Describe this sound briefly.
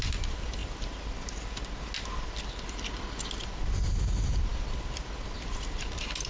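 Light plastic clicks and taps as fingers press a thin speaker wire into its routing channels inside a ThinkPad T61's open chassis.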